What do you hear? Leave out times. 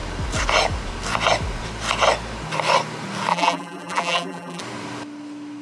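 Serrated kitchen knife slicing tomatoes on a wooden cutting board.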